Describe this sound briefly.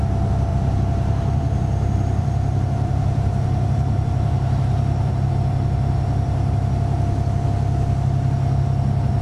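Van Hool new AG300 articulated bus with its DAF PR228S diesel engine, heard from inside the passenger cabin: a steady low engine rumble with a thin, even whine over it, holding level throughout.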